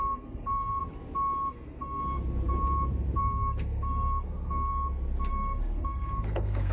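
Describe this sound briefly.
Dump truck's reverse alarm beeping steadily as it backs up, its diesel engine running low underneath.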